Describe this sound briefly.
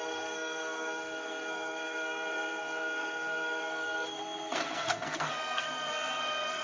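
Compact dye-sublimation photo printer printing a card colour by colour: a steady motor whine as the paper is drawn through each pass.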